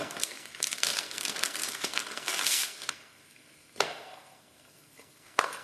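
Clear plastic resealable bag crinkling for about three seconds as it is opened and a cloth helmet dust cover is pulled out, followed by two sharp taps.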